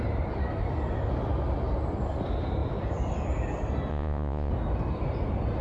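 Steady low rumble with a faint hiss of background noise, even throughout, with no distinct events.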